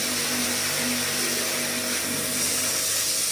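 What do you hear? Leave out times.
Starq W3A electric pressure washer running steadily, its motor and pump humming while the water jet hisses against a car tyre and wheel.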